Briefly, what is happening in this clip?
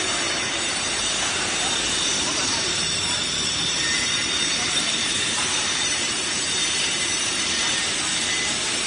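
HY-1300ZST paper slitter running steadily, slitting kraft paper and rewinding it into narrow rolls: a continuous, even mechanical noise from the rollers and moving paper web.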